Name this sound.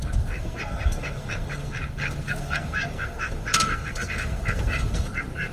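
duck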